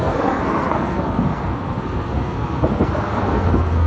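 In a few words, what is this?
car engine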